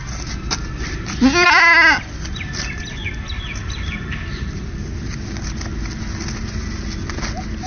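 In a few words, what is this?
goat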